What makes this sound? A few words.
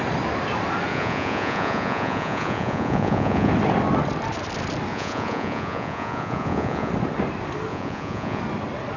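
wind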